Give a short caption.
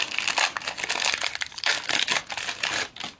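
Foil wrapper of a baseball card pack being torn open and crinkled by hand.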